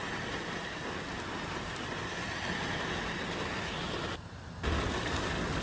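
Heavy rain pouring on a paved road, a steady hiss, with car tyres swishing through the standing water. The sound drops out briefly about four seconds in, then comes back louder.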